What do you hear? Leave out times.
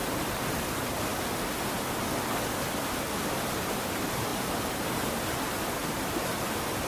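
Water pouring over the gates of a weir and churning white into the pool below: a loud, steady rush.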